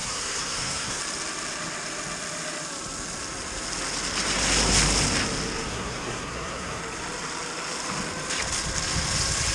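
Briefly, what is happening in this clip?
Electric mountainboard riding over packed snow: its twin brushless motors and belt drive whine, the pitch drifting slowly with speed, over the rush of tyres on snow and wind on the microphone.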